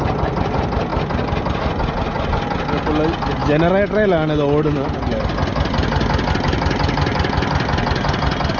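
Stationary diesel engine running steadily at an even idle, driving a sugarcane juice crusher through a large flywheel.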